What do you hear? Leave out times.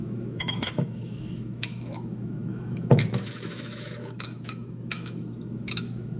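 Metal spoon clinking and scraping against the inside of a glass jar of chili oil while scooping: a string of sharp clicks.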